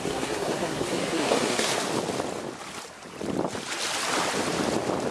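Wind buffeting the microphone over small ocean waves breaking and washing on a sandy shore; the rush eases briefly about three seconds in.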